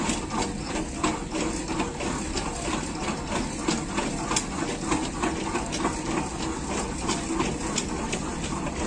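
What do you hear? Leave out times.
Outdoor park exercise bike's pedal crank and flywheel turning under steady pedalling, giving a continuous mechanical whirr with a dense run of small clicks and rattles.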